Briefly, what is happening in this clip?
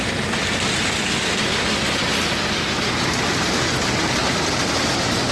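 Old-model groundnut thresher running under load, powered by a Farmtrac 45 hp tractor: a loud, steady mechanical clatter and rush as pods and vines pass through the drum and sieves, with the tractor engine's low, even drone underneath.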